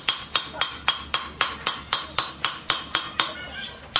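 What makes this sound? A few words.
hammer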